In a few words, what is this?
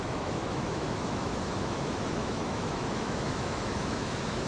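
stream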